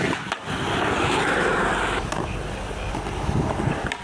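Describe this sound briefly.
Skateboard wheels rolling on concrete, broken by repeated sharp clacks of tails popping and boards slapping down as tricks are tried on a low portable rail.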